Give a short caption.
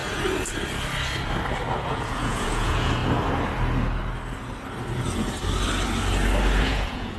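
Road traffic passing on a city street.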